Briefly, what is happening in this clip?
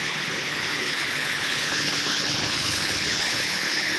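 Traffic on a rain-soaked road: tyres hiss through standing water over steady rain.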